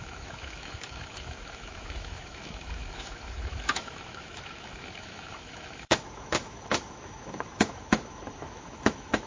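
A low rumble with a few faint clicks. About two-thirds of the way in it gives way abruptly to a run of sharp knocks or taps, roughly two or three a second at uneven spacing, over a faint steady high tone.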